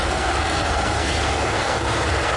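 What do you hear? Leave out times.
Airbus A320 jet engines at takeoff power as the airliner accelerates down a wet runway: a steady, loud rumble and roar.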